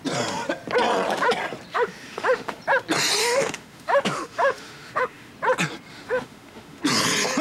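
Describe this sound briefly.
A man coughing and gasping over and over in short, hoarse, voiced bursts.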